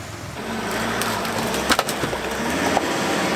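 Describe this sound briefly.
Four-wheel-drive engine running under load as the vehicle crawls through a muddy boghole, with a few sharp knocks along the way.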